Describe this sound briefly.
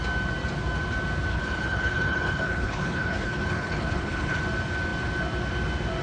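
Giant shipyard gantry crane running as it carries a steel ship hull block: a steady mechanical drone with a constant high-pitched whine over it.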